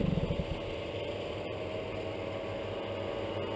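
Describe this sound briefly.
Two-stroke 50cc moped engine buzzing away into the distance and fading.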